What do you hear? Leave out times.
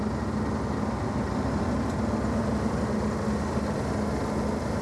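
English Electric 12CSVT V12 diesel engine of a Class 37 locomotive running as the train runs slowly into the platform.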